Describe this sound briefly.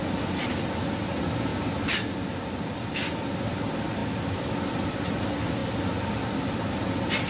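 Steady rushing air noise from a powder-coating spray booth: the powder gun's air spray and the booth's extraction airflow.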